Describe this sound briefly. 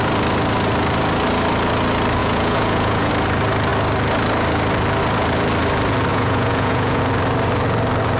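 ATV (quad) engine running steadily while riding a dirt road, heard from the quad carrying the camera, with wind and road noise.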